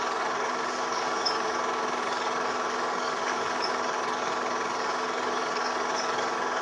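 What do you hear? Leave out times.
Film projector running steadily, its motor and film transport making an even mechanical whirr with a few faint clicks.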